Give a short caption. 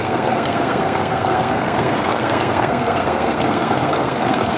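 Pot of cow-foot and cow-head stock boiling on the stove: steady bubbling.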